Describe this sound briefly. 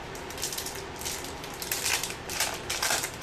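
Trading cards being flicked through by hand.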